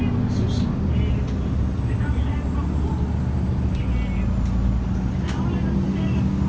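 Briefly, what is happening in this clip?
Inside a moving city bus.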